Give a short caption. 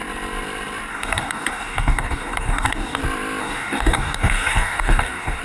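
Dirt bike engine running while riding over a dirt trail.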